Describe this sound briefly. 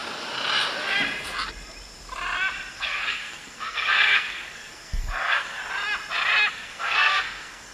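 Scarlet macaws squawking.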